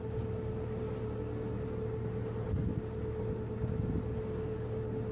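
Excursion motor launch under way, its engine running at a steady speed with a constant hum and low rumble. A couple of brief thumps come about two and a half and three and a half seconds in.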